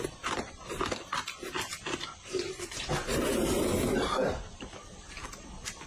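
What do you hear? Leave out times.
Close-up mukbang eating sounds: a woman smacking her lips and chewing as she bites into a braised pig's trotter.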